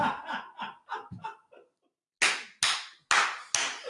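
A woman's laughter trailing off, then after a short pause four loud, sharp hand claps about half a second apart.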